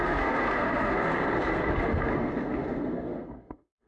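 Steady, hiss-like background noise with no speech in it. It fades out over the last second and a half, ending in a single short click before silence.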